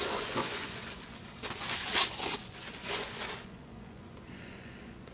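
Tissue paper rustling and crinkling as hands dig through it inside a cardboard box, with a few sharper crackles, dying down about two-thirds of the way through.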